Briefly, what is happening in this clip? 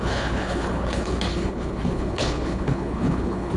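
A handful of scattered, sharp clicks of chef's knife blades tapping on plastic cutting boards over minced celery, heard against a faint steady hum.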